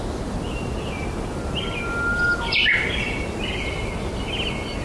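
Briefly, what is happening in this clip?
Small birds chirping in short repeated bursts over a steady hiss.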